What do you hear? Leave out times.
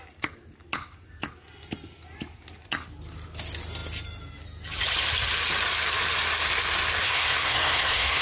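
Pieces of red snapper frying in hot oil in a wok.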